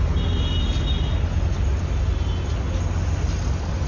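Steady low rumble of nearby road traffic and vehicles.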